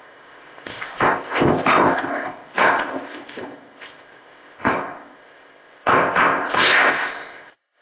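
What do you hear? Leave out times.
Steel being struck and knocked, hammer-like, in several separate bursts of clanking, some starting and cutting off abruptly.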